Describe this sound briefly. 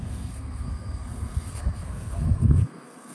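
Insects chirping in a steady repeating pattern over a low rumble.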